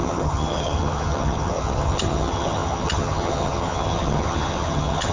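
A few sharp single clicks a second or two apart as the toggle switch and power lead of a small diaphragm water pump are worked; the pump stays silent, not yet getting power. Faint insect chirping underneath.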